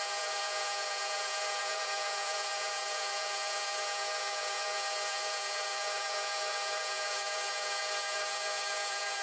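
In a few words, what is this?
belt grinder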